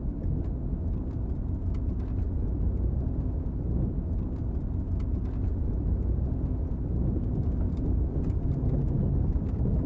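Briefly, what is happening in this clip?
Steady low rumble of a car driving.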